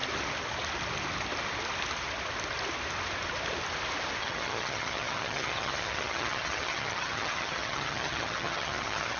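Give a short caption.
Shallow river running fast over a rocky riffle: a steady rush of moving water.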